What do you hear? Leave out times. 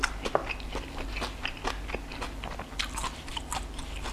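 Close-up mouth sounds of eating bánh khọt, small Vietnamese rice pancakes filled with shrimp and pork: steady chewing broken by many sharp, irregular crunches, over a steady low hum.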